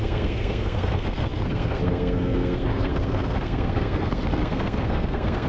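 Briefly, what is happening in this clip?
Motorcycle on the move: engine and road noise under heavy wind rush on the microphone, steady throughout.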